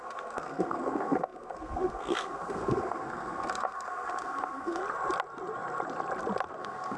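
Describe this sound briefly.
Underwater sound through a waterproof compact camera's sealed microphone: muffled water noise with bubbly gurgles and a constant scatter of sharp clicks and crackles, over a steady thin tone.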